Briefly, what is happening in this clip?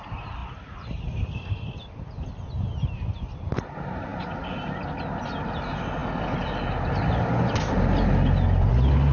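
Outdoor ambience of small birds chirping, with wind rumbling on the microphone.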